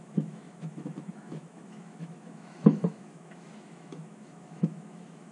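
Scattered knocks and clicks as a virtual pinball cabinet's top panel is handled and worked loose by hand, the loudest knock about two and a half seconds in.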